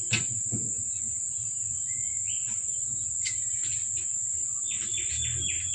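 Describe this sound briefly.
Steady high-pitched insect drone, with scattered light clicks and a few short chirps.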